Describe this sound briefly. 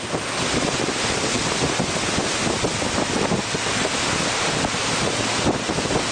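Steady rush of wind buffeting the microphone together with churning wake water behind a Nautique ski boat running at towing speed, with a low engine hum underneath. The noise is unbroken throughout, with no distinct events.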